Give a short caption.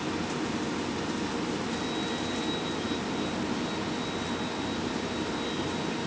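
Steady cabin hum of a city bus idling or creeping in traffic, heard from inside.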